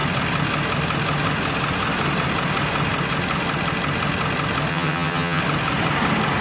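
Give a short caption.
Diesel locomotive engines running with a steady drone as a slow double-stack freight train rolls by.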